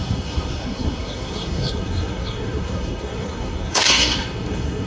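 A single sharp crack from a .25 calibre Kervan Arms Air Boss air rifle firing, about four seconds in, with a brief ringing tail.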